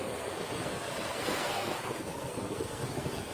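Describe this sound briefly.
Small surf breaking and washing up the beach, with wind rushing over the microphone.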